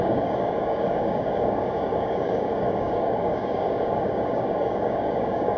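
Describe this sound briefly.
Steady road and tyre noise with engine hum, heard from inside a car cabin cruising at highway speed on a concrete bridge deck.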